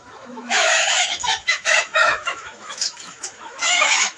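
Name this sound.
chickens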